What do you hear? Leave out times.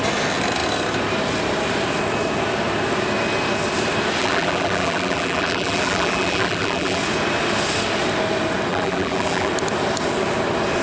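Heavy earthmoving machinery working, a Liebherr 974B hydraulic excavator loading articulated dump trucks: diesel engines running steadily under load, with steady whining tones on top.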